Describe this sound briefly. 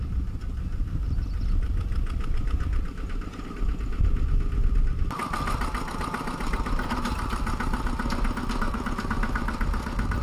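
Two-wheel walking tractor's single-cylinder diesel engine running with a rapid, even chugging beat.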